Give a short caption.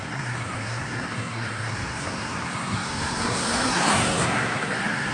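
Cars passing on a rain-wet road.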